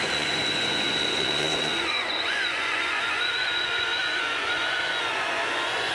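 Milwaukee 12-volt cordless mini chainsaw cutting through a ponderosa pine log: a steady high motor whine with the chain rasping through the wood. The pitch sags slightly about two and a half seconds in as the chain bites, and near the end the motor winds down and stops.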